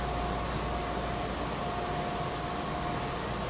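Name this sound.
train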